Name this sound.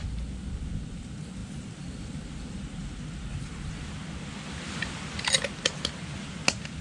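cooking gear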